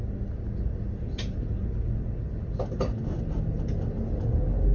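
Steady low rumble of a moving vehicle heard from inside, with a few sharp clicks. Near the end a whine rises in pitch as the rumble swells.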